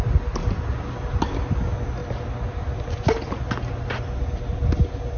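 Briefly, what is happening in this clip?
Tennis serve: a ball bounced a few times on the court.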